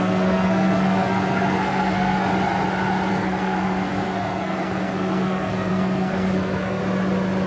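Rolls-Royce Ghost Series II's 6.6-litre 60° V12, with a modified exhaust, running on a chassis dyno and held at a steady engine speed as a constant drone.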